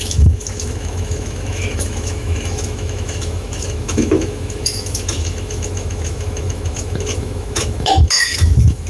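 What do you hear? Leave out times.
A spoon clinks and scrapes against a nonstick frying pan and a dish as corned beef is spooned into beaten eggs. There are scattered sharp clinks and knocks.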